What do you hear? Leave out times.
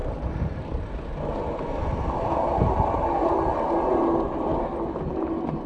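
Fat-tyre eBike rolling over a loose chalk-gravel track: a continuous crunching rumble with rattles from the bike.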